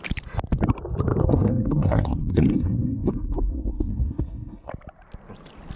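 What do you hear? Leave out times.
Strong river current rushing and gurgling around an action camera held underwater, in loud, deep surges with splashing as the diver moves through the water.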